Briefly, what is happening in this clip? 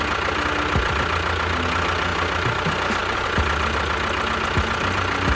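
A motor running steadily, with a fast low rattle, a steady whine and a few knocks.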